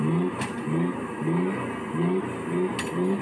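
A 4x4 off-road truck's engine revving in quick repeated pulses, each a short rise in pitch, about one and a half a second. Two sharp clicks come through, one early and one about two and a half seconds in.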